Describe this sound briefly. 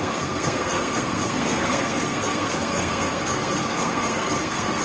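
Workshop machinery running steadily, with a constant hum-like tone and a faint fast regular ticking.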